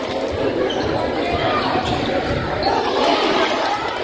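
Basketball being dribbled on a hardwood gym floor, a run of low bounces under steady crowd chatter in a large echoing gym.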